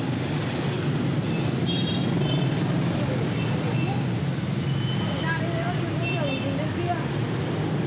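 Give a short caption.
Busy street traffic of motorbikes and scooters.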